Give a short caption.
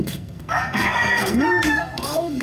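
A metal ladle scraping and clinking against an aluminium wok as garlic and onion sizzle in oil.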